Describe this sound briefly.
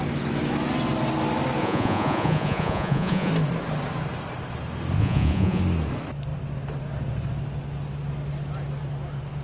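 Toyota 4x4 trucks' engines revving as they climb a sandy hill.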